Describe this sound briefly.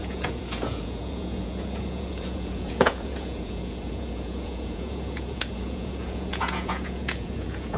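Cooked crab shells being cracked and picked apart by hand: irregular sharp clicks and cracks, about a dozen.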